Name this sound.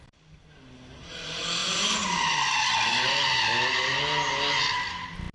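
drift car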